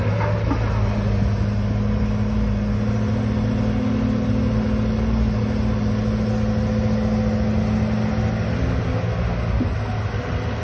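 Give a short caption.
Diesel engine of a Case CX130C excavator working, with its hydraulics, beside a diesel dump truck.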